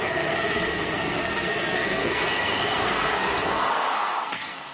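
Electric drill boring a hole with a 3/8-inch bit through the metal channel of a tarp arm: a steady motor whine with grinding cutting noise, easing off about four and a half seconds in.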